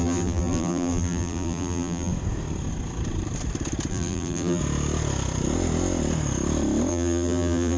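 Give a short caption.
Enduro motorcycle engine running under riding load off-road, its pitch rising and falling continuously as the throttle is opened and closed.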